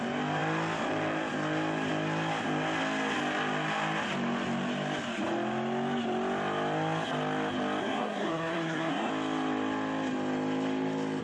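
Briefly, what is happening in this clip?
Holden Commodore engine held at high revs during a burnout, rear tyres spinning and smoking on the pad.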